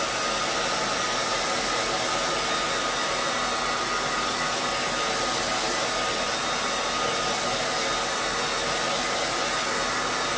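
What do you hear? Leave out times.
Handheld hair dryer switched on.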